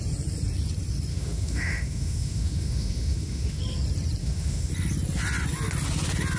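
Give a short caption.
Outdoor ambience: a steady low rumble of wind on the microphone.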